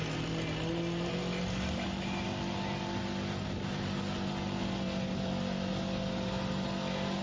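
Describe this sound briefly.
Dodge Ram pickup's engine at full throttle, dragging a truck-pulling sled.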